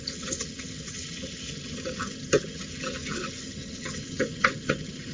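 Chicken eggs and trout roe sizzling steadily in a frying pan on a camp stove, with a metal spatula scraping and clicking against the pan several times.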